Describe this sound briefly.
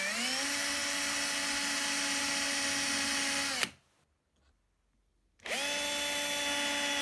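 Cordless drill boring holes in a thin metal plate.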